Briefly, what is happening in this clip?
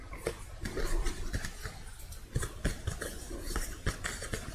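Sheets of cardstock being handled and lined up by hand.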